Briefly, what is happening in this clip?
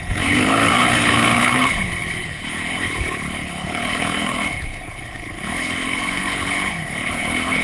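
Yamaha dirt bike engine being ridden over sand, its pitch rising and falling again and again as the throttle is opened and rolled off through the gears, with wind rushing over the microphone.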